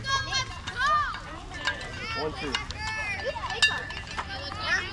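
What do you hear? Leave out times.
Young children's voices shouting and calling out in several bursts, over a steady low hum.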